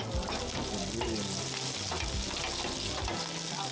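Cornmeal-coated fish pieces sizzling as they fry in hot oil in a pan, with scattered sharp clicks and ticks from the spitting oil and the pan.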